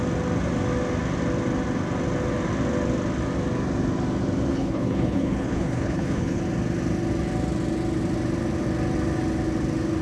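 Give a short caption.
Large ferry's diesel engines running with a steady drone and several held tones.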